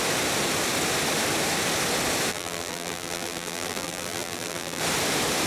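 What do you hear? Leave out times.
Multi-tiered mountain waterfall pouring over rock ledges, a steady, even rush of falling water.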